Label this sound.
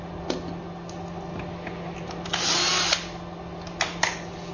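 cordless drill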